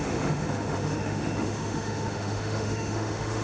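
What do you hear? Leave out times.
Ford Escort rally car heard from inside the cabin at speed, its engine running steadily under load over constant road and tyre noise.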